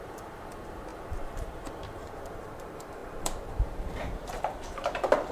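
Scattered small clicks and light knocks from an iPhone being handled on a bench mat as the opened phone is pressed closed and set down. A low knock comes about a second in and a sharp click midway, then a flurry of quick clicks and rustling in the last two seconds.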